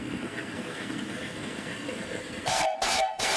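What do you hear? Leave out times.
Home-built steam donkey's 2.5-inch three-chime steam whistle blown.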